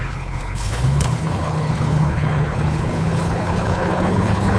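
Jeep Wrangler YJ plow truck's engine running steadily as it drives. It grows a little louder about a second in.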